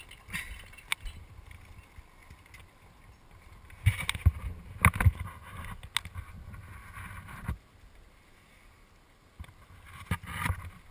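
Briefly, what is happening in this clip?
Wind buffeting a body-worn action camera's microphone, with irregular scuffs, bumps and rustling from a climber moving on granite with rope and a harness rack of climbing gear.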